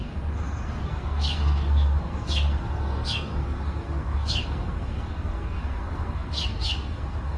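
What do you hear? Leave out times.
A bird chirping over and over.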